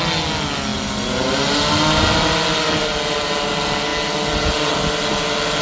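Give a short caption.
Quadcopter's electric motors and propellers whining.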